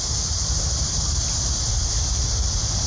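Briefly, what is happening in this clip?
Steady high-pitched chorus of insects such as crickets, with a faint low rumble underneath.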